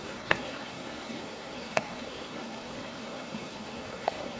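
Steady rush of a shallow stream running over rocks, with three short clicks of a metal spatula against a frying pan as fried rice is stirred and scooped out.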